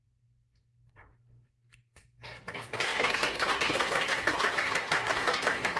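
A room of students breaks into applause about two seconds in, many hands clapping in a dense, steady patter. A low steady room hum lies underneath.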